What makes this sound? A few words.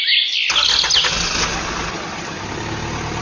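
birds, engine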